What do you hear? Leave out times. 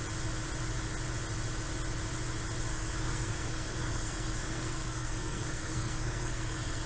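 KiHa 110 series diesel railcar's engine idling steadily while the train stands at a station, a constant low drone with a steady hum above it.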